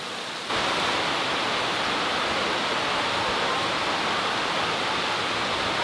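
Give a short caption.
A large flock of caged brown laying hens clucking and calling over a steady rushing noise. The noise changes level abruptly a few times.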